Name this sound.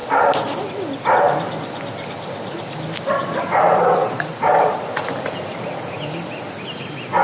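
dog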